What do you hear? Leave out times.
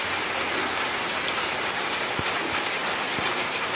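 Light drizzle pattering steadily into a puddle and onto wet ground.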